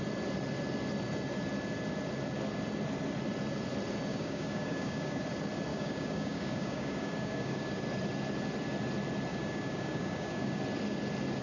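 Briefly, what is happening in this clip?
Airbus H125 (AS350 B3e) helicopter in cruise flight, heard from inside the cabin: a loud, steady drone of its single turboshaft engine and rotors, with a constant high whine running through it.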